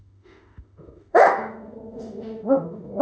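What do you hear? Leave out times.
Shih Tzu barking: about eight sharp barks in three bursts of two or three, with a low drawn-out sound between barks in the later bursts.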